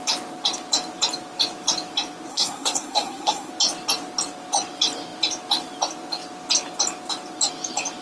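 A pet drinking water from a bowl, lapping in a quick, even rhythm of about three to four laps a second.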